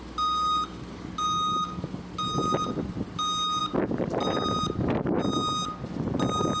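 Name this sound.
backup alarm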